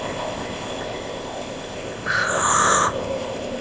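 Mostly quiet room tone with a faint steady hum. A bit over two seconds in comes one short breath, a soft hiss lasting under a second.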